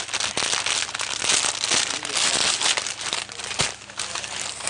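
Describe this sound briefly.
Plastic packet wrapping crinkling and rustling as a packed dupatta is handled and pulled out, with several sharp crackles.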